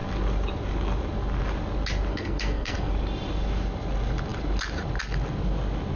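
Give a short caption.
Crisp fuchka (pani puri) shells cracking as they are broken open with the fingers and bitten whole, with wet chewing. Sharp crackles come now and then.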